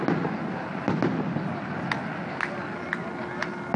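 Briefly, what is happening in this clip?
Aerial firework shells bursting overhead: a run of sharp bangs and pops at uneven intervals.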